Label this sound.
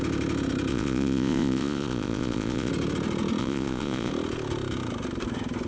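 motorcycle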